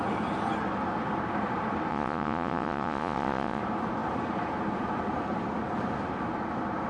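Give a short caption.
Steady road and engine drone inside a pickup truck's cabin as it drives on a concrete highway towing a travel trailer.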